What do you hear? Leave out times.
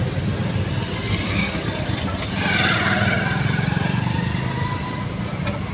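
Steady low engine drone with a fine rapid pulse, under a constant high hiss.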